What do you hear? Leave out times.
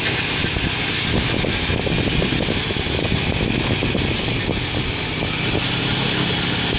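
Motorcycle engine running steadily on the move, heard from the bike itself, with road and wind noise and scattered short knocks.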